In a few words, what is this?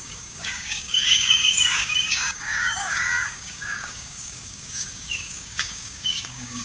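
crow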